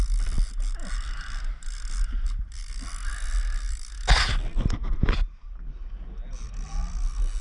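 Overhead game-fishing reel being wound steadily as a hooked fish is cranked up toward the boat. A low rumble runs underneath, with a louder rush of noise about four seconds in.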